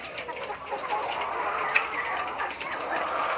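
21-week-old caged laying hens clucking now and then, with scattered light clicks in the background.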